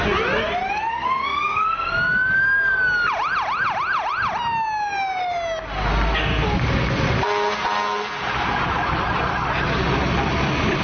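A fire truck's siren winds up in a rising wail, switches for about a second to a fast warbling yelp, then winds down. In the second half, once the siren has died away, the low rumble of the passing fire trucks' engines takes over.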